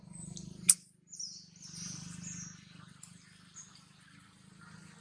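A single sharp click about half a second in, then a run of high chirping calls over a low steady hum.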